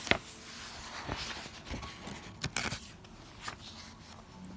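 A picture-book page being turned by hand: paper rustling and swishing, with a few light clicks and taps. The sharpest click comes about a third of a second in, and two more come near the three-second mark.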